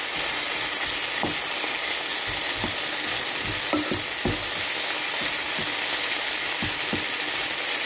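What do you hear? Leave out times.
Chopped vegetables sizzling in a frying pan with a steady hiss, while a wooden spatula stirs them and knocks against the pan.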